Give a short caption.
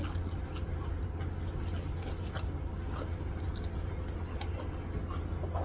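Eating by hand: chewing and mouth clicks as rice and curry are eaten, heard as many short, sharp clicks scattered irregularly over a steady low hum.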